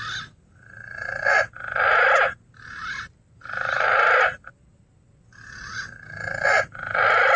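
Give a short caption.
Green pigeons (punai) calling.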